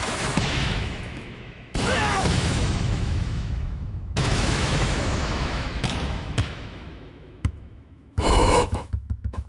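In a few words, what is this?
gasp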